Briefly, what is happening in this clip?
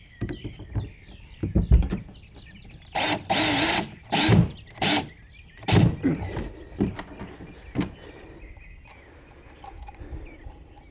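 About ten sharp knocks and clicks scattered through the stretch.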